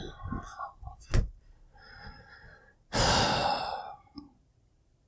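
A man's long exasperated sigh, one breath out lasting about a second, starting about three seconds in. A short click comes a second or two before it.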